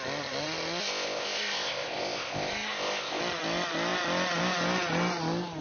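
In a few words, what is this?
chainsaw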